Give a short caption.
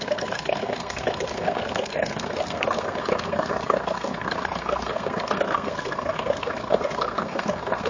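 A Tesla-valve airlift pump in a bucket of water, driven hard at higher air pressure, gushing and splashing water out of its spout, with a steady whine from the small air pump beneath.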